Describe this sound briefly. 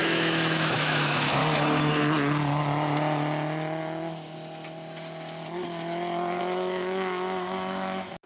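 Classic rally cars, Volvo saloons among them, passing one at a time at speed on a gravel stage: engines revving hard with pitch rising through the gears, over the hiss of tyres on gravel. There are three passes, split by two sudden cuts.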